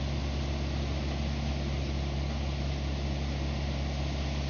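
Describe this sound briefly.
Diesel engine running steadily on almond-handling machinery, a nut elevator with its nut cart.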